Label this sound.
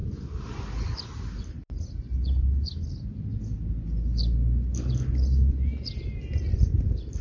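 bird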